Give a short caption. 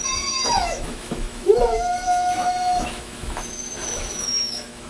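A dog whining in a series of high, drawn-out whines, several of them sliding down in pitch.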